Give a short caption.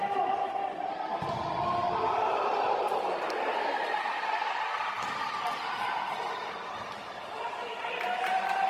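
Voices of players and spectators calling out in a sports hall, with a few sharp thuds of a futsal ball being kicked and hitting the wooden floor.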